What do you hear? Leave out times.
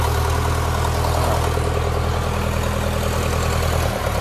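Case 580E backhoe's four-cylinder diesel engine running steadily.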